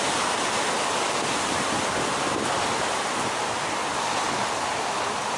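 Big ocean surf breaking and washing in whitewater: a steady, even rush of noise.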